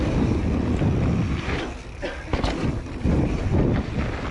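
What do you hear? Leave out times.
Mountain bike riding fast down a dry dirt trail: wind buffeting the chest-mounted action camera's microphone over the rumble of tyres and the rattle of the bike, surging and easing with speed and dropping off briefly several times.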